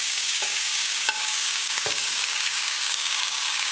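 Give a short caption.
Chicken pieces sizzling steadily in hot oil and butter in a stainless steel pan while tomato-onion sauce is stirred in over them. A few light knocks of a utensil on the pan stand out.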